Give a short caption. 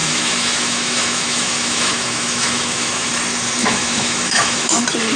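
Cabbage and canned tuna sizzling in a wok as they are stirred and tossed with a spatula, a steady frying hiss.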